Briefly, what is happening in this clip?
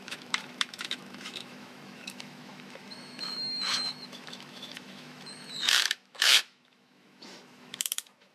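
Scattered clicks and light knocks as a cutting disc is fitted and tightened onto a cordless drill's chuck.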